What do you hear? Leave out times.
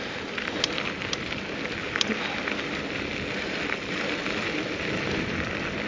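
Riding noise of a mountain bike on a trail: wind rushing over the camera's microphone and tyres rolling, growing steadily louder, with scattered clicks and rattles.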